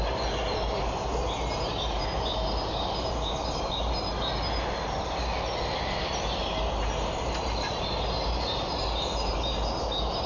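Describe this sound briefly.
Several songbirds chirping and singing over one another in a spring morning chorus, with many short high calls throughout, over a steady low background rumble.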